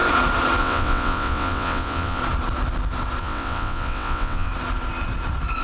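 Open-sided studio tour tram running along the road: a steady low rumble with a thin, steady high whine.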